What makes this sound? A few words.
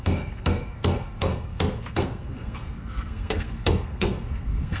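hammer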